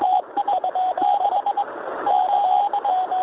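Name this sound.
Morse code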